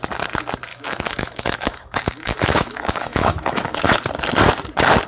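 Shiny trading-card pack wrapper crinkling and crackling as hands tear it open, with a dense run of sharp irregular crackles.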